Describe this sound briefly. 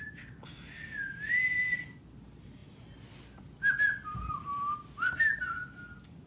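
A person whistling a tune in short phrases, a single clear wavering note line, with a few light knocks of a knife on a wooden cutting board as cheese is sliced.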